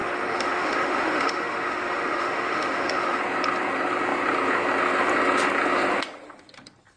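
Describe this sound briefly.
Small metal lathe running while a twist drill in the tailstock chuck bores into a spinning wooden dowel, a steady machine sound with a constant whine.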